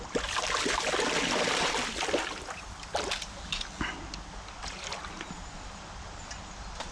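A hooked brown trout splashing at the surface close to the bank while being played on a rod. There is a burst of splashing about half a second in that lasts around two seconds, then a few smaller splashes.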